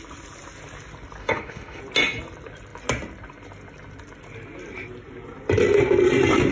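A few light knocks against a metal wok, then its glass lid set down onto the rim with a loud clatter and rattle for about a second and a half near the end.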